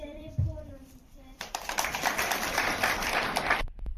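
Audience applause that starts about one and a half seconds in, goes on for about two seconds, and cuts off abruptly. Just before it, a child's voice finishes a sung line.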